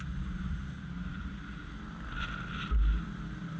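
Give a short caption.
Low engine and road rumble from a 2010 Honda CR-V, with wind buffeting the bonnet-mounted camera's microphone, easing as the car slows to a stop in traffic.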